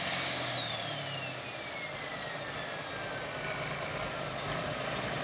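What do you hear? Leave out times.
Turbocharged diesel engine of a John Deere Pro Farm pulling tractor on a pull.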